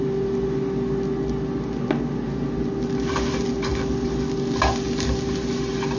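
Sliced onions sizzling in margarine and olive oil in a nonstick frying pan, over a steady low hum. From about three seconds in, a silicone spatula stirs sugar through the onions, scraping across the pan, with a sharp tap a little later.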